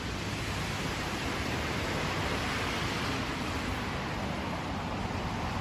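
Honda CBR250RR's parallel-twin engine idling steadily, heard as a faint low hum under a loud, even hiss.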